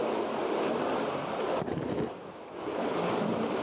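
Close, uneven rustling and scraping of clothing and gear against cave rock as a person crawls and rolls through a tight passage. There is a sharp knock a little under two seconds in, then a brief lull before the scraping resumes.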